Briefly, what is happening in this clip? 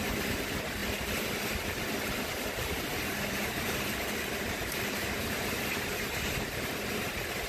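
Steady rushing of shop fans with a faint low hum, with a few light knocks of wood being handled.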